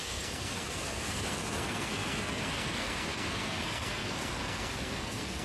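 Sea surf washing onto the shore: a steady rushing noise that swells a second or two in.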